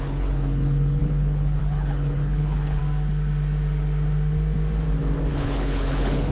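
Motorboat engine running at a steady cruising speed, a constant low drone. About five and a half seconds in, a rush of noise rises and the engine note fades under it.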